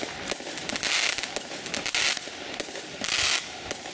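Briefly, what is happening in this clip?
Fireworks firing shot after shot from one spot: a string of sharp bangs and pops.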